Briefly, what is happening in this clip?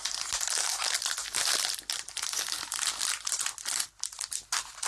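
Plastic snack bag crinkling as it is opened by hand and a sweet taken out.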